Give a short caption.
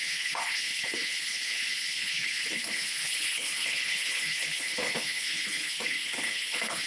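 Pork chunks and onions frying in hot oil in a steel wok.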